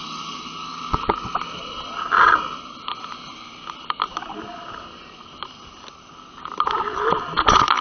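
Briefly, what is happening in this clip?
Muffled knocks, clicks and scrapes picked up underwater through a camera's waterproof housing as it shifts over a sandy, shelly bottom, over a faint steady hiss.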